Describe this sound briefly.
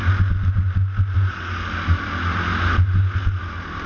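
Rental go-kart engine at racing speed, heard from a camera mounted on the kart.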